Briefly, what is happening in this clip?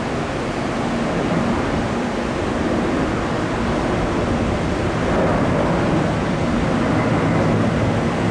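Jet airliner engines.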